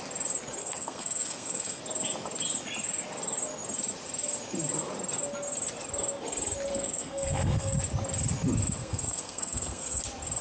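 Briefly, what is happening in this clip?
Insects chirping.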